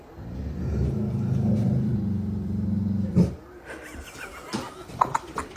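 A dog growling low and steadily for about three seconds, ending in one sharp bark about three and a half seconds in, followed by a few sharp clicks near the end.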